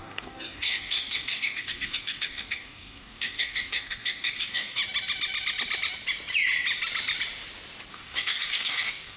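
Forest birds calling: runs of quick, high repeated chirps in several bursts, with a couple of short calls that sweep downward in pitch.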